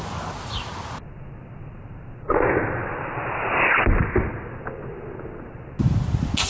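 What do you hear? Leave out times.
Shots from a .22 Kral Armour bullpup PCP air rifle.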